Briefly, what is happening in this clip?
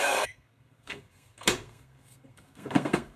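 Handheld hair dryer blowing steadily, with a faint hum from its motor under the rush of air.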